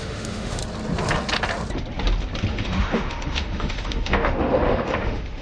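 Monofilament cast net being gathered and thrown from a boat: a busy patter of small clicks and spatter like rain as the lead line and mesh clatter and shower into the water, over a low rumble of wind on the microphone.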